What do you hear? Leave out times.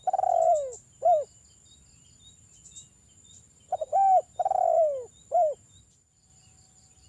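Spotted dove cooing.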